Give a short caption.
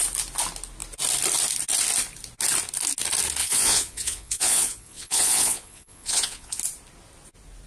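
Plastic bags around toy parts crinkling and being pulled and torn open.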